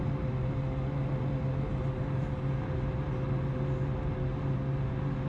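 Steady cabin drone of an Airbus A220-300 on the ground, heard from a window seat by the wing: a deep, even hum with a steady higher tone riding over it.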